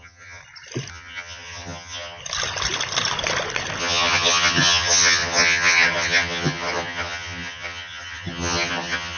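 Light water trickling and splashing, swelling in the middle and easing off near the end, as a lure is reeled across the surface toward the boat.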